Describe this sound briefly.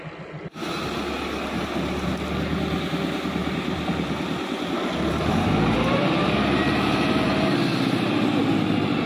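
Massey Ferguson 385 tractor's four-cylinder diesel engine running under load, pulling a loaded sand trolley.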